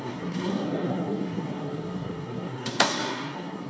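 Feed tray cover of a belt-fed machine gun being shut on a linked ammunition belt: one sharp metallic clack about two and a half seconds in, over a steady hum.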